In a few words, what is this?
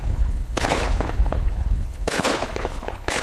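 fireworks battery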